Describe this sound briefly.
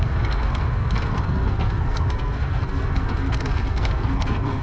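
Riding a rusty bicycle with the camera on board: a steady low rumble of wind on the microphone and tyres rolling on a paved bike path.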